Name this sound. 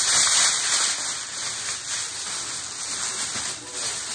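plastic bag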